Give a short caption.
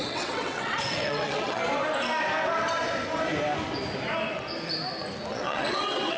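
Basketball bouncing on a hardwood gym court during play, with spectators talking close by throughout and the sound echoing in the large gym.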